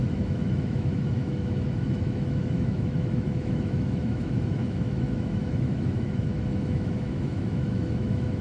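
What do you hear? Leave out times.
Airliner jet engine running steadily, heard inside the passenger cabin as a loud, even low rumble with a steady whine held on one pitch.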